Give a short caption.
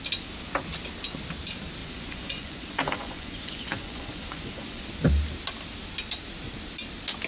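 Irregular light clicks and clinks of fishing tackle being handled while a fish is taken off the hook.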